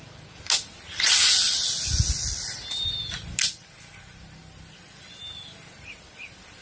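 A cast with a casting rod and reel: a sharp click from the reel, then fishing line whizzing off the spool and fading over about a second and a half, with a few low thuds midway, and a second sharp click as the reel is engaged. Faint bird chirps follow.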